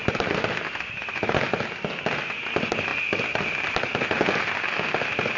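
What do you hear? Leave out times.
Fireworks display: dense, rapid crackling and popping from spark-spraying ground fountains over a steady high-pitched hiss.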